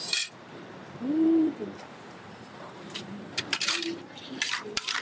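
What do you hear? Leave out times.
Utensils clinking and knocking against an earthenware mortar as boiled chicken feet are tossed into a spicy Thai salad.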